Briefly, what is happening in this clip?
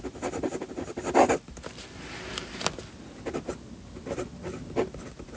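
Steel medium italic nib of a Conid Bulkfiller Regular fountain pen writing on notebook paper: faint scratching in runs of short strokes, with brief pauses between words.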